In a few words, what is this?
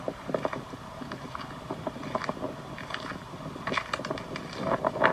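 wind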